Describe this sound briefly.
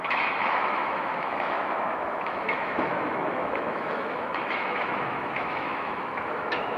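Ice hockey play in an echoing indoor rink: skates scraping and carving the ice over a steady hall rumble, with several sharp clacks of sticks hitting the puck and ice.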